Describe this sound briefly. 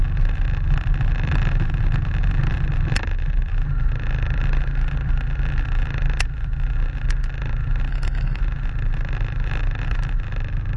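Motorcycle ridden slowly along a loose stone track, its engine running steadily under a heavy low rumble, with a few sharp ticks along the way.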